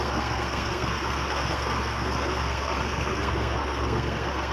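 Water gushing from a large pipe outlet into a pond, a steady rushing, churning splash of the stream hitting the surface.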